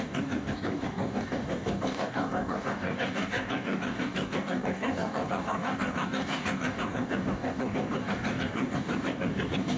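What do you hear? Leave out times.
Steam locomotive No. 90, a Baldwin 2-10-0, working a train with a steady run of even exhaust chuffs that grow louder as it approaches.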